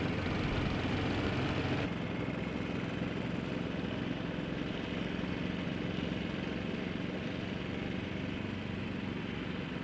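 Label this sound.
lawn mower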